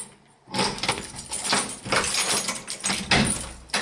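A key turning and rattling in a front door's rim lock, with a quick run of clicks and knocks starting about a second in as the door is unlocked.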